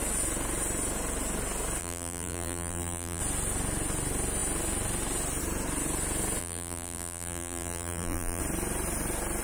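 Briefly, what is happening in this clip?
Helicopter idling on the ground with its main rotor turning: a steady, loud high-pitched turbine whine over a dense, pulsing rotor rumble.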